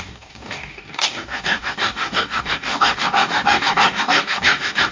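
Hand rubbing quickly back and forth over plastic transfer tape on a wooden board, burnishing a vinyl decal down onto the painted wood: a rapid run of scratchy strokes, several a second, starting about a second in.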